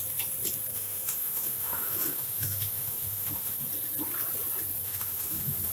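Roasted coffee beans swishing and rattling as the coffee roaster's cooling-tray stirring arm turns them, with many small clicks of beans over the steady hum of the machine's motor.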